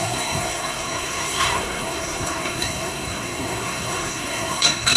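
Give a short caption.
Light clinks and taps of tableware as gloved hands pick at food beside a glass sauce bowl.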